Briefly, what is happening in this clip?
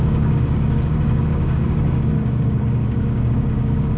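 Heavy truck's engine running steadily under way, with road rumble, heard from inside the cab.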